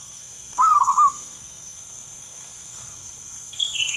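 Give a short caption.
Zebra dove cooing.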